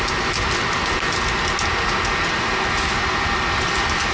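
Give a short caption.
Seasoning packets being torn and emptied into a pot of simmering instant noodles: scattered light crinkles and ticks over a steady low rumble, with about four sharper clicks.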